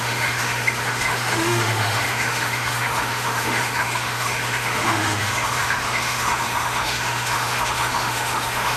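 Water running and splashing from the drip valves of a PVC manifold into plastic fry containers as a pump feeds the rack, with a steady low hum underneath.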